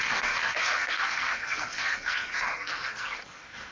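Audience applause, faint and thinning, fading away to nothing about three and a half seconds in.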